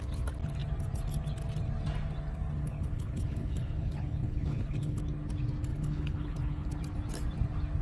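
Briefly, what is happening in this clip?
Knife blade stirring a frothy liquid in a plastic cup, making many light, irregular clicks and taps over a steady low background rumble.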